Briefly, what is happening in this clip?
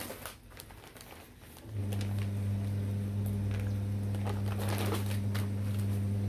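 Light rustling and crinkling of plastic packaging.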